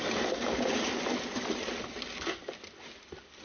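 Loose foam packing peanuts rustling as a hand rummages through them and pulls a plastic-wrapped box out of a cardboard carton. The rustling dies away about two and a half seconds in.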